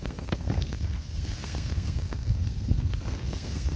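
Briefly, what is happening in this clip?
Wind buffeting the microphone as a steady low rumble, with scattered small clicks and rustles from grass and plants being handled close by.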